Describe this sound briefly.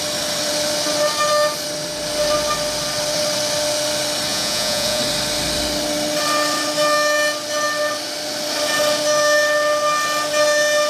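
CNC router spindle running at high speed while its carving bit cuts a relief pattern into a wooden panel: a steady whine with a strong high hiss.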